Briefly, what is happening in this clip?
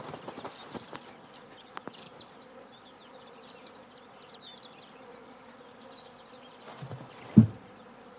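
Insects of the summer steppe: a high, rapid, evenly pulsing chirring.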